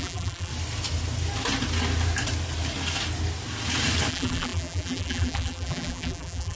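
Onion-masala gravy bubbling at the boil in a pan, with soft plops and patter as fried gram-flour (besan) pakoras are tipped in from a steel plate. A low steady hum lies underneath.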